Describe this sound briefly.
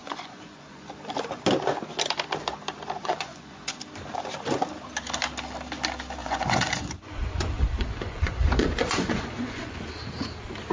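Irregular clicks and clacks of small hard parts being handled on an old cassette player under repair.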